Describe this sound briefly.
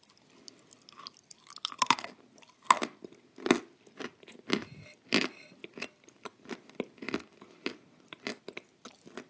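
Close-miked chewing and wet mouth sounds of a thick cream mixed with crumbs, with irregular sharp clicks and crackles. A metal spoon now and then clicks and scrapes against the glass bowl.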